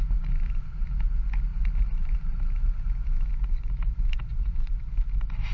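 First-generation Dodge Cummins diesel pickup driving across a field: a steady low rumble of the engine and running gear, picked up from the cab roof.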